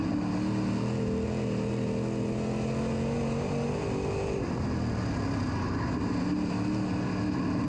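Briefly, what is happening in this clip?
A dirt track race car's GM 602 crate small-block V8, heard from inside the cockpit at racing speed.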